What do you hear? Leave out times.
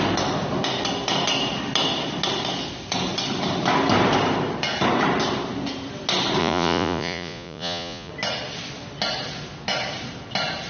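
Metal spatula clattering and scraping against a wok in quick, irregular strokes while vegetables are stir-fried, over a steady frying sizzle.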